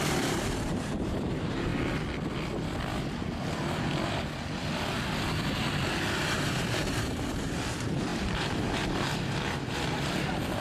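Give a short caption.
Several dirt bike engines running and revving together without a break, a loud, dense engine noise with a few swells as riders open the throttle.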